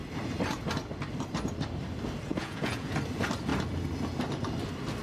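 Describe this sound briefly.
Freight train of container wagons rolling past at close range: a continuous rumble with rapid clickety-clack of wheels over rail joints.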